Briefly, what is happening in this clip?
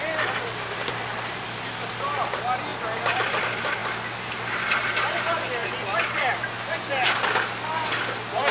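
Indistinct, distant voices of people calling out over a steady low hum, with a few sharp knocks.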